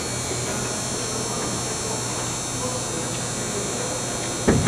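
Steady low hum, then near the end a loud, quick double clunk of the welded metal tank-bracket plate being shifted into place in the car's trunk.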